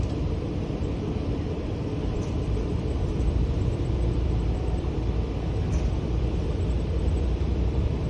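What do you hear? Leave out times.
Gillig Advantage transit bus running on the road, heard from inside the passenger cabin.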